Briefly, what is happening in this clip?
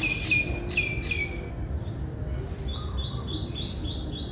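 Birds chirping and singing in short phrases of quickly repeated notes, some falling in pitch and some fast trills, over a low steady rumble. Faint short clicks come from the cats crunching dried fish.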